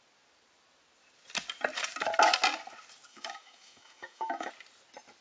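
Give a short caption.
Hard objects knocking and clinking together in a quick clatter.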